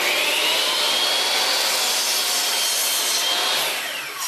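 Hitachi C10FCH2 10-inch compound miter saw starting up with a rising whine, running at full speed with a dense hiss, then switched off, its pitch falling as the blade winds down near the end.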